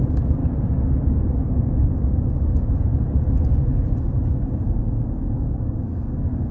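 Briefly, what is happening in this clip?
Steady low rumble of a car's engine and tyres heard from inside the cabin while driving.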